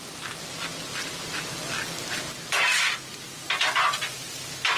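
Corn and bacon sizzling on a Blackstone flat-top griddle while a metal spatula scrapes and turns them. Several louder scrapes of the spatula across the steel come in the second half.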